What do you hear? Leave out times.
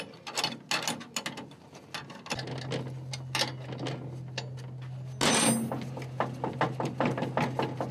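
Metal clinks and knocks of a steel bench vise being worked by hand, with loose steel pieces set against the jaws.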